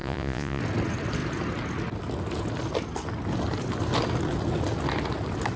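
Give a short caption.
Bicycle riding noise: a steady low rumble of wind and rolling on the road.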